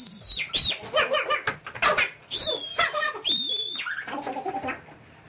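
Three shrill, held high-pitched squeals, each under a second and the middle one falling, from people clowning about, with voices and laughter in between.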